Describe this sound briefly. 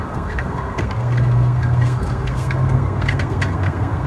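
Wet snow falling.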